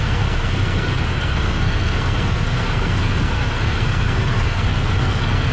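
A vehicle engine idling steadily: a low, even hum with a steady hiss over it.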